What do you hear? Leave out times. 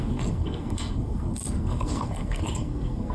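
A person biting and chewing a Fiery Doritos Locos hard-shell taco.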